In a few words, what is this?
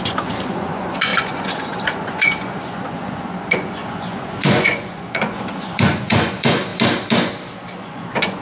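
grinder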